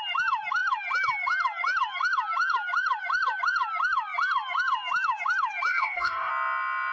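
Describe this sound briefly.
Several emergency-vehicle sirens sounding together, a fast yelp cycling over slower wails and falling sweeps.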